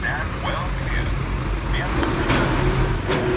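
Front-loading refuse truck's diesel engine running as it moves off slowly, a steady low rumble.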